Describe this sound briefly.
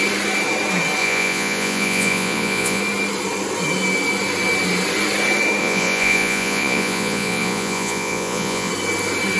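Kirby Sentria upright vacuum running steadily as its power nozzle is pushed over carpet: a constant motor hum with a thin high whine over the rush of air and brush roll.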